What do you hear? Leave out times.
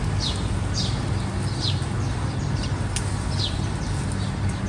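A bird calling over and over.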